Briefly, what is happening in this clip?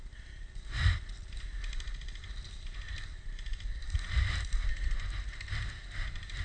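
Wind and handling rumble on a head-mounted camera microphone, with scattered knocks and brush rustling.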